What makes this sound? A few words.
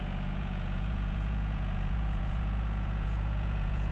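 tractor engine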